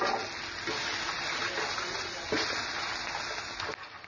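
Thick spiced masala paste sizzling and spluttering in a non-stick pan while a wooden spatula stirs it, with a few light knocks of the spatula against the pan. The sizzle dies down about four seconds in.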